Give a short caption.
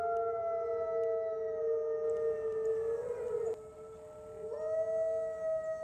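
Two Mexican gray wolves howling together, each holding a long, nearly level note, one voice pitched clearly above the other.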